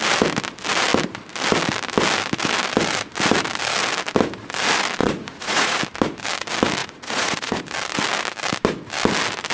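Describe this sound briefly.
Transbomber fireworks cake firing a rapid, unbroken series of shots, each launch and burst a sharp bang, with a crackling haze between them.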